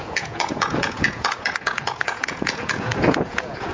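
Scattered hand-clapping from spectators, many sharp irregular claps at no steady beat, with crowd voices mixed in.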